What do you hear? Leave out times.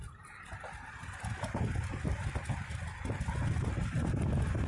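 Wind rushing and buffeting into a moving car through an open side window.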